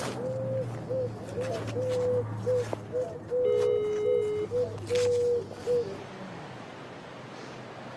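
A pigeon cooing in a run of short notes, some drawn out, for about six seconds, then stopping. About three and a half seconds in, a phone's ringing tone sounds once: a steady beep about a second long, the call still unanswered.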